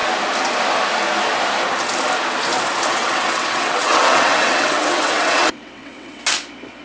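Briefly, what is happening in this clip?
Handheld kitchen-sink sprayer blasting water onto a screen-printing screen, washing the unexposed emulsion out of the mesh to open up the burned image.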